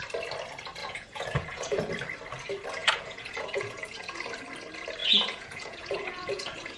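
Water poured from a plastic jug into a pot of rice on the stove, a steady splashing stream, with a few light knocks.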